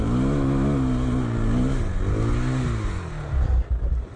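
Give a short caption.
KTM enduro dirt bike's engine revving, its pitch rising and falling repeatedly under the throttle while riding over loose, rocky ground.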